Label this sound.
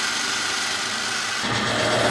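lathe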